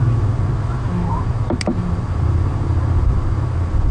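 Two quick, sharp clicks of a computer mouse button a little before halfway, over a steady low electrical hum.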